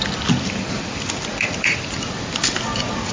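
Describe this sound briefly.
Handling noise from a smartphone monocular being fitted onto a small tripod: scattered small clicks and taps.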